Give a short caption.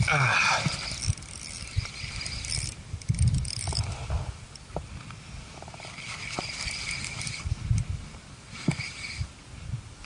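Shimano Biomaster 1000FB spinning reel in use.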